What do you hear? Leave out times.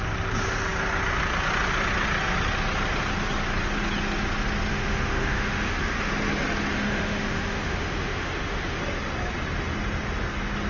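Diesel engines of a slow convoy of large farm tractors running as they pass close by, mixed with street traffic.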